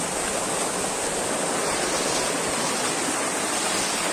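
Small waterfall pouring over rocks into a pool below, a loud, steady rush of falling water.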